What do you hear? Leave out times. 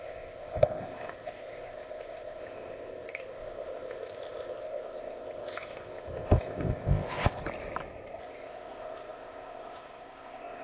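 Rushing creek water heard underwater, from a rapid pouring into the pool: a steady, low rushing hiss. A few sharp knocks stand out.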